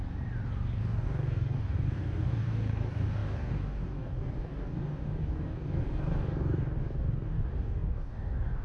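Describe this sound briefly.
City street traffic.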